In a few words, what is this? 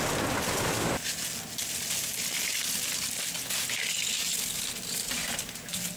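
bamboo poles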